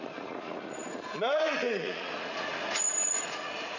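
A single drawn-out shouted call, rising then falling in pitch, about a second in, over the steady murmur of a street crowd. A thin high tone comes in about two and a half seconds in.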